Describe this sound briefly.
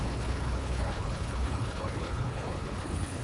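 Street traffic.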